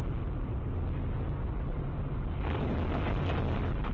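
Steady low rumble of a car's engine and tyres, heard from inside the cabin through a dashcam microphone. About two and a half seconds in, a cluster of sharp, irregular clicks and rattles joins it.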